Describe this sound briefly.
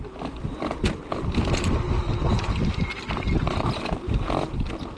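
An off-road wheelchair with an electric front-drive unit (Rehasense PAWS Tourer) rolling over a rough dirt trail. The frame rattles with frequent clicks and knocks over bumps. Wind buffets the microphone in rumbling gusts that swell and fade.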